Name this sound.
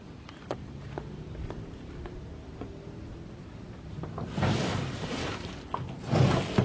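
handling noise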